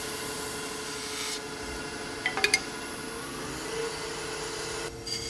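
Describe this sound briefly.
Wood lathe turning an exotic-wood spindle blank.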